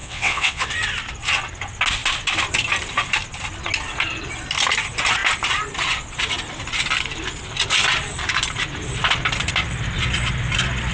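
Irregular metallic clinks, taps and scrapes of a thin scrap piece of galvanized iron sheet being handled and bent by hand, with a few snips from tin snips near the end.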